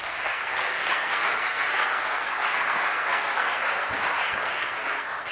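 Audience applauding, starting abruptly and easing off a little near the end.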